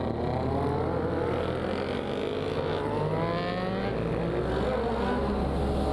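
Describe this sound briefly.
Motorcycle engines in a group ride: the BMW F800GS parallel-twin with its open, exhaust-only pipe running underneath while several motorcycles around it rev up and down, their pitches rising and falling, with a few sharp pops.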